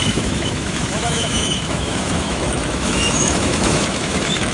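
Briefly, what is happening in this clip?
Tractor-driven straw reaper with its loading conveyor running, giving a steady mechanical clatter.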